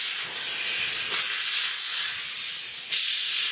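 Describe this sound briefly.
BR Standard Class 4 2-6-0 steam locomotive No. 76084 hissing loudly as it blows steam out around its cylinders, with its cylinder drain cocks open.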